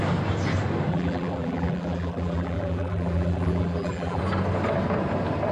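Tracked excavator's diesel engine running steadily under load, with the steel bucket scraping and knocking against broken concrete rubble. A few sharper knocks come about four and a half seconds in.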